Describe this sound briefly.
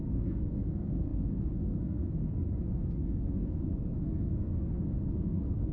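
Steady noise of an airliner's turbofan engines and rushing airflow, heard inside the passenger cabin during the descent to land.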